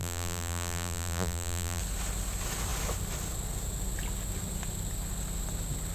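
Steady, high-pitched chorus of insects such as crickets, with a few faint clicks.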